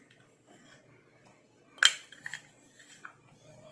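Kitchen clatter: one sharp clink about two seconds in, then a few lighter clicks, as a small sauce jar knocks against the glass mixing bowl and is set down.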